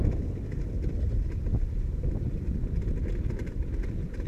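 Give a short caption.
Low rolling rumble of a sled dog racing rig travelling fast over a wet dirt trail behind a husky team, mixed with wind buffeting the microphone.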